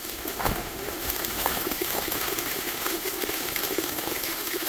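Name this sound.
water trickle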